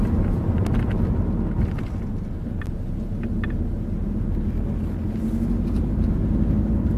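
Steady engine and road rumble inside a moving car's cabin, with a low engine hum, and a few faint clicks about two and a half seconds in.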